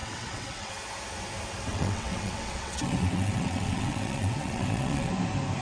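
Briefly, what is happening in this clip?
Steady running rumble and hiss of a moving sleeper train, heard from inside a small compartment.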